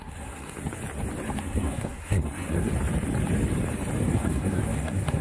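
Wind rushing over the microphone and the rolling rumble of a mountain bike descending a dirt and gravel trail, growing louder in the first two seconds or so as the bike picks up speed.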